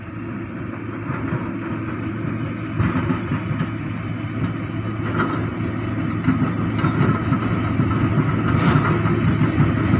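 A motor vehicle engine running with a steady low rumble that grows slowly louder.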